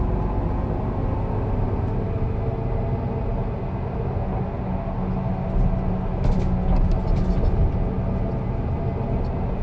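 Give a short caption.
Viseon LDD 14 double-decker coach's diesel engine idling steadily at a standstill, a low, even hum.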